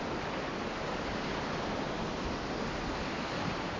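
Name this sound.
river rapids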